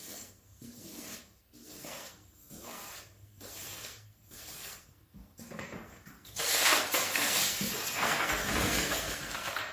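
Glue brush scrubbing glue onto the floor in regular strokes about one a second, then a louder rustling and crinkling as a sheet of brown paper is laid into the glue and pressed down by hand.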